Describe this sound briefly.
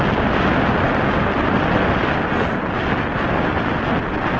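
Steady rushing wind noise on the microphone of a camera riding on a moving bicycle, mixed with tyre noise on the road.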